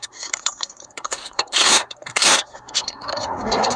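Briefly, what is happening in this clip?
Metal hand tools and bolts clinking, clicking and scraping while motor mounts are fitted to a V8 engine, with a few swells of rustling noise in between.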